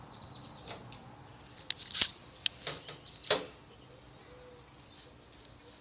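Scissors snipping: a handful of sharp clicks between about a half and three and a half seconds in, the loudest around one and a half seconds in.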